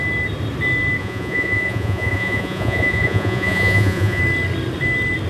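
Toyota Kijang Innova Zenix power liftgate opening, its warning buzzer beeping steadily at about three beeps every two seconds while the tailgate rises. The beeping stops as the gate reaches fully open near the end.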